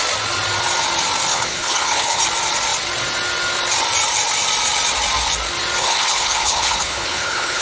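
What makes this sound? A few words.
angle grinder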